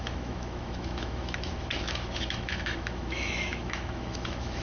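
Swede-O Ankle Lok lace-up ankle brace being laced at the top eyelets: small clicks and rustles as the laces are drawn through and tightened, with a short swish about three and a half seconds in. A steady low hum runs underneath.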